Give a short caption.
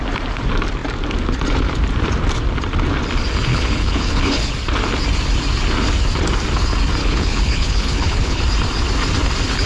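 Canyon Strive enduro mountain bike riding fast down a dirt singletrack: wind rumbling steadily on the camera's microphone over the sound of tyres rolling on dirt, with scattered knocks and rattles from the bike over bumps.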